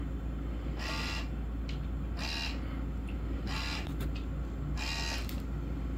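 Small motor of an automatic laser cat toy whirring in short bursts at an even pace, about one every second and a half, as it moves the laser dot. A single sharp click a little after four seconds in.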